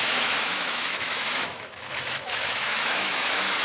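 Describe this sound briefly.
Modified pulling tractor powered by a radial aircraft engine running loud at high throttle.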